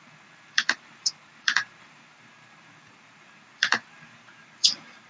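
Computer mouse clicking: a few sharp clicks, most in quick pairs of press and release, spread over a few seconds.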